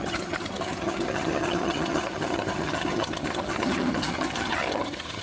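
4-inch scale Fowler BB1 live-steam ploughing engine working under load as it climbs a trailer ramp: a rapid, even mechanical clatter of exhaust beats and motion that eases off a little after four and a half seconds in.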